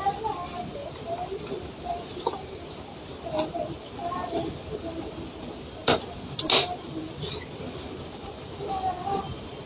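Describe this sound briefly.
Steady high-pitched chirring of crickets, with a few sharp clicks and knocks.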